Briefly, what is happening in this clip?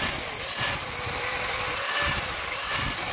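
Angle grinder with a cutting disc cutting through a steel exhaust pipe: a steady high whine over a dense grinding hiss.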